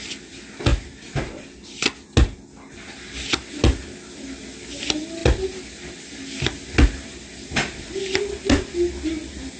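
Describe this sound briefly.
Pokémon trading cards handled one at a time.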